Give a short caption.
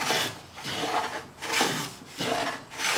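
Wooden moving fillister plane cutting a rabbet along the edge of a maple panel.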